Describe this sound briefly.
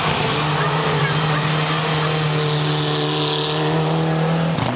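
Mitsubishi Lancer Evolution rally car's turbocharged four-cylinder engine running hard at high revs as the car slides on dirt, its pitch dropping and rising a few times with the throttle.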